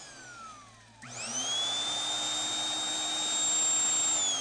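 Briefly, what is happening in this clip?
Homemade electric chainsaw driven by a Porter Cable 8-amp drill motor, running free with no cut.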